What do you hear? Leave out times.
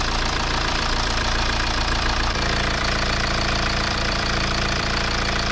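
BMW N47D20 four-cylinder diesel idling, in several clips cut together.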